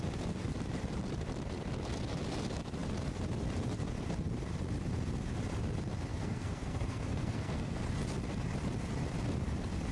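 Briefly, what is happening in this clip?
Moving passenger train, heard from an open window or door: a steady rumble of the train running, with wind buffeting the microphone.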